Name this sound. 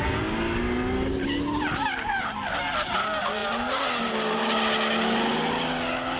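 drift car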